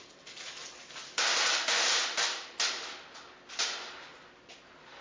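A clear plastic hardware bag being crinkled and opened by hand: several rustling bursts, the longest from about one and a half to two and a half seconds in, with a few sharp clicks.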